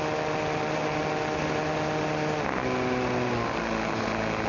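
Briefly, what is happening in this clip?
O.S. 40 model aircraft engine spinning the propeller of an RC plane in flight, heard close up from on board.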